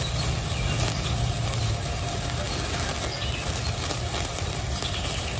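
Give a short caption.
Square-spiral Sunwing Happy Hour sparkler burning on a stake.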